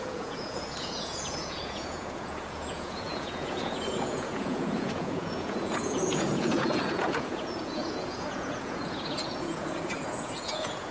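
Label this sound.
footsteps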